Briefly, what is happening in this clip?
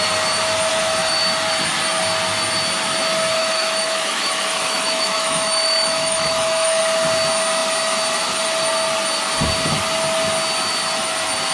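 Electric air pump running steadily with a high whine, inflating an inflatable PVC boat seat.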